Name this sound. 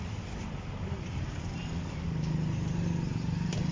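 traffic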